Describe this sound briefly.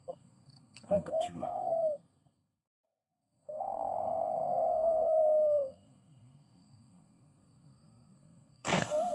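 Doves cooing.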